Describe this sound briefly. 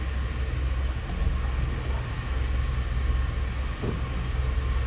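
Boat engine running, a steady low rumble with a faint constant whine above it.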